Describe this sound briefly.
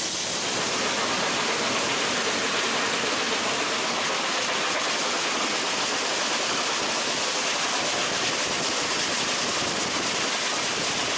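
Steam locomotive 498.104 running at speed, heard from its cab with the side window open: a steady, loud rushing of wind and running gear with no distinct exhaust beats.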